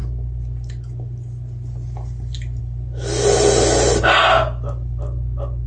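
A sharp hissing breath about two and a half seconds in, then a louder breathy exhale, pained breathing as a wig is pulled off at the hairline. Faint small ticks before it.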